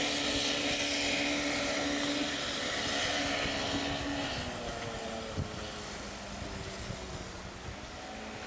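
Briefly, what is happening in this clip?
Outboard motor pushing a Glass Magic fibreglass runabout at full speed.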